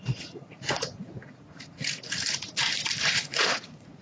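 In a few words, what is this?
card pack wrapper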